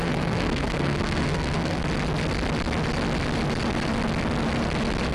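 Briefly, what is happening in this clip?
Small quadcopter drone's electric motors and propellers, recorded by its own onboard camera microphone: a loud, steady buzzing whine whose pitch wavers slightly as the drone flies.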